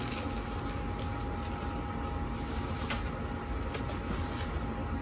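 Plastic packaging rustling and crinkling as foam RC plane parts in bags are handled, a few faint crackles over a steady background hum with a faint constant tone.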